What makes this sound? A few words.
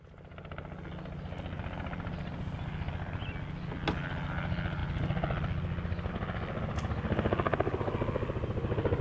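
engine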